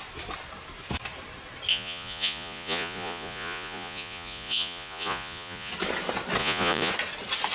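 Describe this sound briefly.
Scattered sharp clicks and crackles from a small wood campfire and from handling gear.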